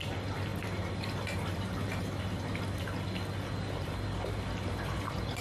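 Scattered light clicks of a metal spoon and fork against ceramic plates while eating, over a steady low hum.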